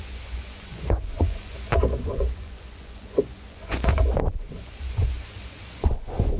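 Headphone plugs being pulled out of and pushed into a Fiio Q5 amplifier's outputs: several knocks and crackling bursts, the loudest about four seconds in and near the end, over a steady hiss of amplifier output noise.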